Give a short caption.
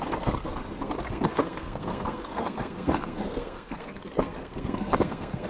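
Mountain bike rattling and clattering over rough, rocky trail on a descent, a dense run of irregular knocks and crunches.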